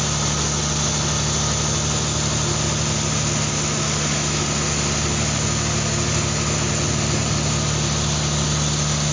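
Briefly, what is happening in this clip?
An engine running steadily at constant speed, a low even hum with a thin high whine over it.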